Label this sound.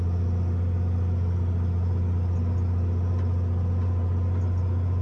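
engine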